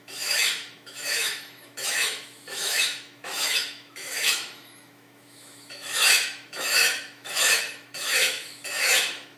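Knife blade being sharpened on the rough unglazed back of a ceramic tile: a rasping scrape on each stroke, about fourteen strokes at a steady pace with a short pause halfway. The tile's texture is abrading the steel to set a new edge on a knife that was deliberately dulled.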